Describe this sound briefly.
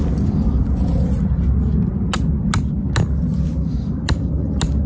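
The hammer poll of a hatchet made from an old Plumb roofing hatchet tapping a tent stake into the ground.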